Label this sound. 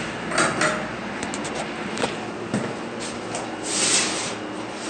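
handling noise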